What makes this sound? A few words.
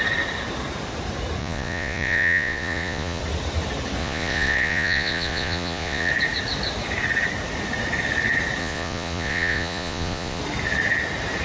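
animal calls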